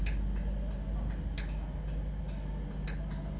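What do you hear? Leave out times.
Class 57 diesel locomotive's EMD two-stroke V12 engine idling with a steady low drone.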